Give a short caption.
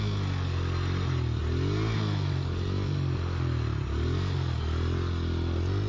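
Small four-stroke dirt bike engine heard from the rider's seat, revving up and falling back over and over as the throttle is worked.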